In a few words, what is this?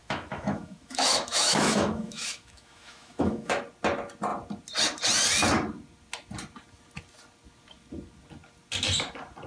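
cordless drill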